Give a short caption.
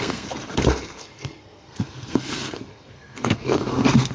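Clear plastic wrap crinkling and tearing as it is cut and pulled off a cardboard parcel by hand, in irregular crackles.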